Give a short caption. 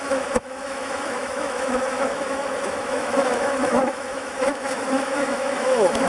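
A dense swarm of Africanized honeybees (killer bees) buzzing around an opened hive in defensive attack, with single bees zipping close past the microphone, their pitch sliding as they pass.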